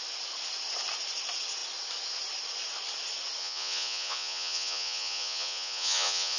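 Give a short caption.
Steady, faint, high-pitched chorus of insects, with scattered short clicks and knocks from bamboo strips and panels being handled and tied.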